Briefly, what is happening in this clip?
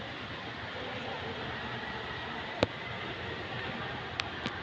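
Indistinct murmur of voices over a steady background hiss.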